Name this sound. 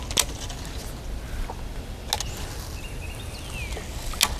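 fishing reel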